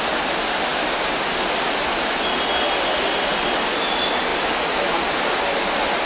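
Loud, steady rushing of a river in flood, fast muddy water pouring over and around boulders.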